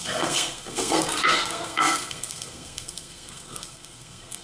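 Wooden spatula pressing and scraping a buttered sandwich in a non-stick frying pan: a few short scrapes and taps in the first two seconds, then faint sizzling as the bread toasts in the melted butter.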